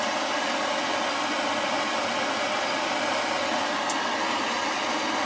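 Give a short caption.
Handheld gas blowtorch burning with a steady, even hiss.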